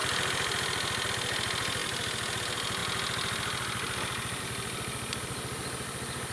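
Motorcycle engine idling steadily, with an even, rapid pulse, while the rider is stopped.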